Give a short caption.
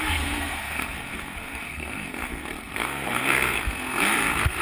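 Motocross bike engine revving up and falling off over and over as it is ridden hard around a race track, with wind rushing over the on-board camera microphone.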